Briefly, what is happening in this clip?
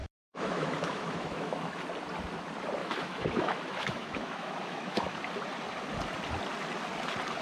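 Shallow rocky creek running over stones and a small cascade: a steady rush of water.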